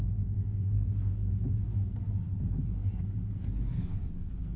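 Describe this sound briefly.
Bow-mounted electric trolling motor on a bass boat running with a steady low hum.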